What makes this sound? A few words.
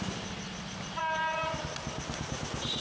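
train horn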